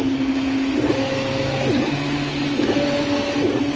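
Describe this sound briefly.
Prusa Mini 3D printer printing.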